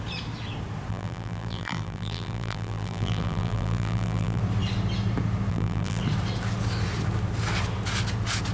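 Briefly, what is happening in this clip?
Light metal taps and clinks as a metal valve plate and its small screws are handled and seated in a diaphragm compressor's housing.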